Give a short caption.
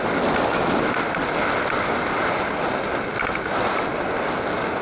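Mountain bike rolling fast over a dirt trail: a steady rush of tyre noise and wind on the microphone.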